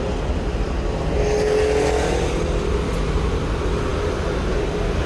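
Road traffic under a bridge: a steady low rumble of cars, with one vehicle swelling louder as it passes about two seconds in.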